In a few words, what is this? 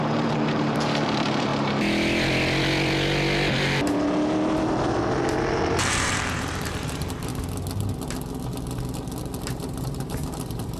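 race car engine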